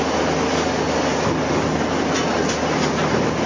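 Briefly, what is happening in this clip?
Molten slag pouring out of a tipped rail-car slag ladle down a slag bank: a continuous rushing noise over a steady mechanical hum from the ladle car machinery.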